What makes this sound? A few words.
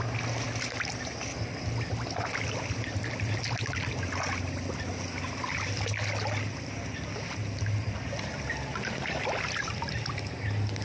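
wading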